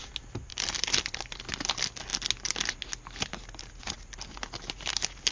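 Clear plastic bag crinkling and rustling in the hands as it is opened and a cardboard game dial is slid out, a run of irregular sharp crackles with the loudest near the end.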